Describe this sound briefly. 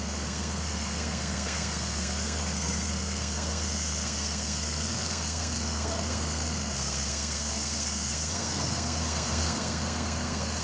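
Pindad Excava 200 excavator's Deutz BF06M2012C six-cylinder turbo diesel engine running steadily while the machine works, with a high hiss that swells and fades above the engine note.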